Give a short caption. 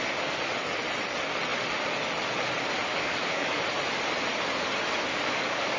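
A long string of firecrackers going off without pause, the bangs so rapid that they merge into one dense, steady crackle.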